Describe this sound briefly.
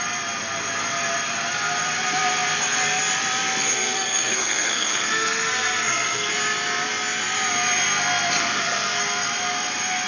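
Blade mSR micro RC helicopter in flight, its main rotor spinning trimmed carbon-fibre blades: a steady electric whine and rotor whir whose pitch wavers gently as the throttle is worked.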